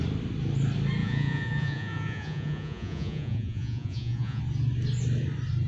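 A rooster crowing once, about half a second in, over a steady low rumble.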